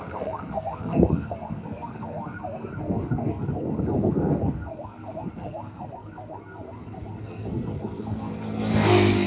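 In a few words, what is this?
siren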